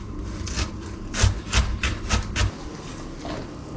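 Chef's knife chopping broccoli on a wooden cutting board: about five uneven knocks in the first three seconds.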